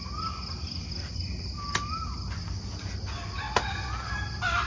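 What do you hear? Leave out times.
Chickens clucking and calling in repeated short notes, over a steady high insect drone.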